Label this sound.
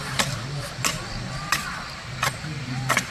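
chopping tool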